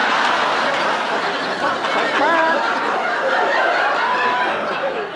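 Sitcom studio audience laughing: a long wave of crowd laughter with a few single voices rising above it. It slowly dies down near the end.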